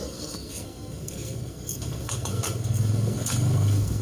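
Cutlery clinking against a dinner plate during a meal, with several sharp clicks about two to three and a half seconds in, over a low hum.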